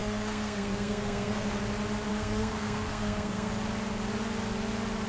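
DJI Mavic quadcopter's propellers and motors running in flight: a steady buzzing hum whose pitch shifts slightly, over a constant hiss.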